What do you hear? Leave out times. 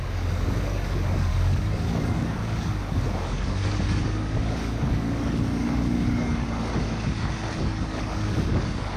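Wind buffeting the microphone over a steady rush of sea water splashing and lapping around an inflatable boat's hull.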